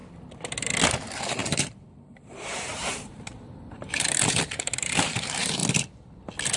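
Die-cast metal toy engine (Take-n-Play Duncan) rolling and rattling along a plastic toy track, heard as several scraping runs of a second or two with short pauses between.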